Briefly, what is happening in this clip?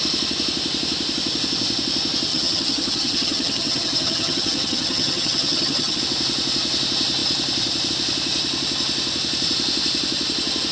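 Band sawmill running steadily with its blade spinning free, not yet cutting: an even machine drone with a high whine over it.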